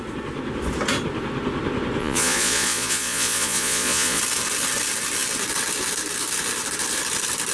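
Wire-feed welding arc crackling and sputtering as a seam is laid on thin sheet steel. A brief strike about a second in, then a steady bead from a little over two seconds in.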